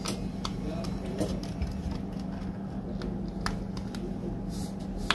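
Scattered light clicks and taps over a steady low electrical hum, with the sharpest click near the end.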